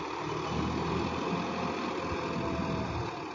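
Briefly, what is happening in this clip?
Sonalika DI-50 RX tractor's diesel engine running steadily under load as it ploughs a flooded, muddy paddy field.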